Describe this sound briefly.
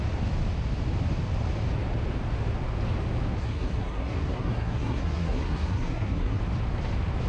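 Steady rumble of road and wind noise from a moving car, heaviest in the low end and unchanging throughout.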